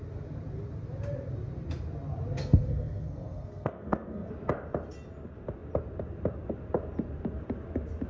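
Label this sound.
pattern rapping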